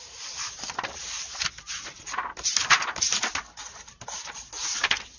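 Pages of a paperback textbook being flipped and handled, a run of irregular papery rustles, loudest in the middle and again near the end.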